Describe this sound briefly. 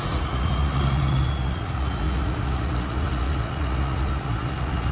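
Pulling tractor's engine idling steadily, a low even hum.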